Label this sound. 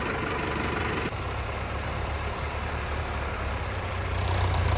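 diesel engine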